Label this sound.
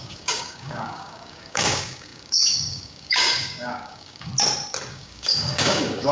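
badminton racket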